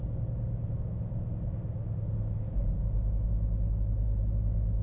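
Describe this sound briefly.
Scania P410 truck's diesel engine running on the road with tyre and road noise, a deep steady drone whose pitch shifts a few times as engine speed changes.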